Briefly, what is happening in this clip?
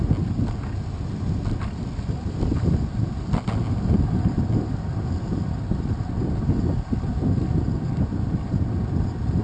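Wind rushing over a handlebar-mounted camera and bicycle tyres hissing on wet pavement, with car traffic around. A few sharp knocks come through the mount.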